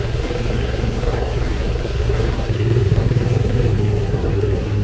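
Steady, loud machine drone, engine-like, with a low hum and overtones that change abruptly about halfway through. Faint crowd voices sit underneath.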